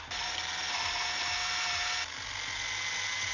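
Warrior 18V cordless drill drilling out the inside of a dirt bike's metal handlebar end, widening it to take bar-end inserts. A short burst, then the drill runs steadily with a whine that steps up in pitch about halfway through.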